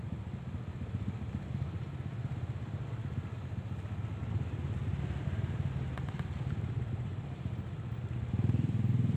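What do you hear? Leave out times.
Motorcycle engine running with a low, steady note.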